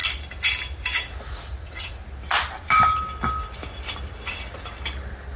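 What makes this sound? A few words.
hand tools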